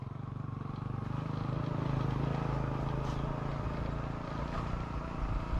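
A motor vehicle engine running with a steady low hum, growing louder over the first couple of seconds and easing off near the end.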